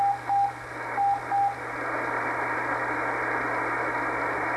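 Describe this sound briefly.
Slow Morse code (CW) from an experimental HF propagation-test beacon, heard through a shortwave receiver as a single mid-pitched tone keyed on and off at about 9 words per minute over band static.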